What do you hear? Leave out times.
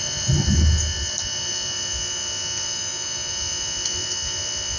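Steady electrical hum made of several fixed tones.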